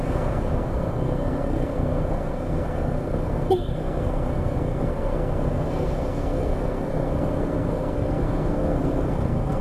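Yamaha Exciter 155 VVA's single-cylinder four-stroke engine running steadily while the motorcycle cruises at about 40 km/h, with one short click about three and a half seconds in.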